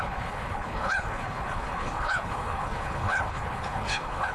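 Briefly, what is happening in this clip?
Birds calling.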